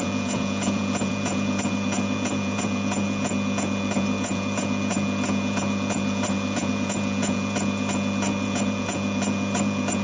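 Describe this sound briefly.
Home-made fly-cutter on a small Proxxon machine taking a facing cut across a metal block, its motor running with a constant hum.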